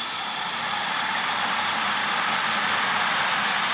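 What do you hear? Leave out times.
Steam hissing steadily from GWR 5700-class pannier tank locomotive 3738 as it stands in steam.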